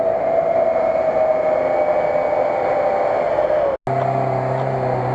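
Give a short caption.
Off-road 4x4 engines revving hard in mud.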